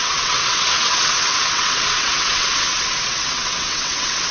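Rough sea surf washing onto a beach: a steady hiss, mostly high with little low rumble, swelling slightly about a second in.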